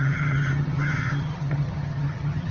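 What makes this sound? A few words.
crow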